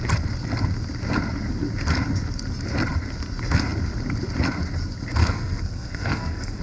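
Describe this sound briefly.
Whirlpool dishwasher running its wash cycle, heard from inside the tub. A steady low hum comes first.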